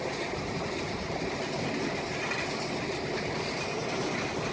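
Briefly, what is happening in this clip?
A Welger small square baler working through hay, towing a steel Ritchie bale accumulator. Together they make a steady, loud mechanical running and rattling.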